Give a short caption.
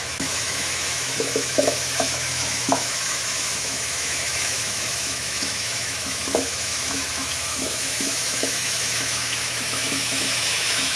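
Pumpkin cubes sizzling in oil and spice paste in a nonstick pot: the paste is fully cooked down and the pumpkin is being fried in it. Steady sizzle with scattered knocks and scrapes of a slotted spatula stirring against the pot.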